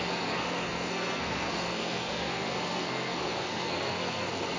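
Steady whooshing background noise with a low hum, the even sound of shop ventilation or an air-conditioning fan running.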